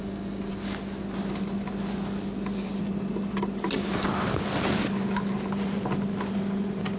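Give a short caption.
Handling sounds of a self-adhesive LED light strip being pressed onto the underside of a wooden cabinet.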